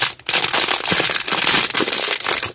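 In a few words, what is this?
plastic bag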